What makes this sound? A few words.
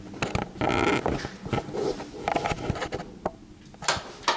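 footsteps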